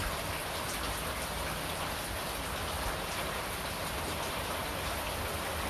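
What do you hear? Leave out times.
Steady, even rain-like hiss.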